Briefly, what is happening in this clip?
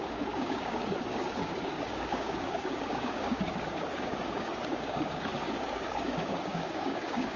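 Shallow rocky mountain stream flowing steadily over stones and around boulders.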